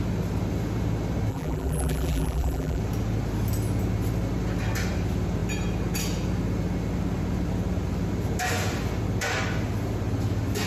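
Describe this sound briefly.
Steady hum of dairy milk-room machinery, with scattered clinks and knocks as hoses and fittings are handled on a stainless-steel bottle washer.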